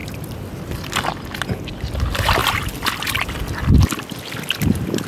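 Wet mud squelching and muddy water sloshing as bare hands dig into a flooded mud crab burrow: a run of irregular short splashes and sucking clicks, with one dull thump a little after halfway.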